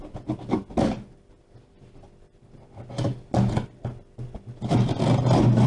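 Cardboard shipping box being cut open: a small hand tool scraping and slitting the packing tape along the lid. Sharp knocks come about a second in and around three seconds, then a longer, rougher scraping stretch near the end.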